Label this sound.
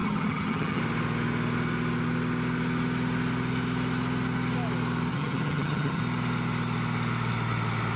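diesel engine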